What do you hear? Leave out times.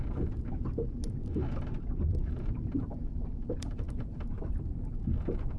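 Ship ambience: a steady low rumble with scattered short creaks and knocks, like the timbers of a wooden boat working.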